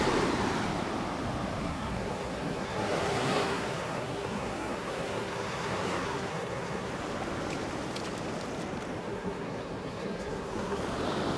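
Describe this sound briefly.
Surf breaking and washing up a sandy beach, the wash swelling and falling, with wind buffeting the microphone.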